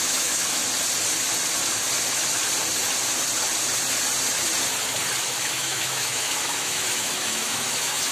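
Heavy monsoon rain, with rainwater gushing down concrete steps and pouring from a drainpipe. It makes a loud, even rushing hiss that cuts off suddenly near the end.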